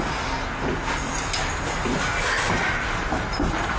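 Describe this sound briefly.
A puppy whining in short calls.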